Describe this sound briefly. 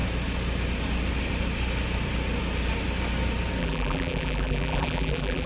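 A car idling, heard from inside the cabin: a steady low rumble with an even hiss over it.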